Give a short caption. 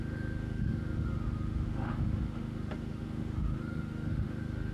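A steady engine hum of an idling vehicle.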